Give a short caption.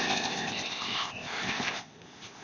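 Feeder spinning reel whirring with a fine rapid clicking in about four bursts, under the load of a heavy fish being played.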